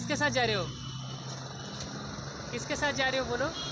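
Voices speaking briefly, once near the start and again around three seconds in, over a steady low hum of street traffic.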